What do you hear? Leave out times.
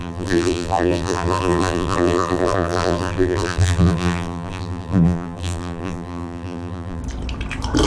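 Close-miked eating sounds: slurping and chewing jjajang buldak noodles, with scattered short clicks of chopsticks on a bowl, and drinking from a plastic water bottle.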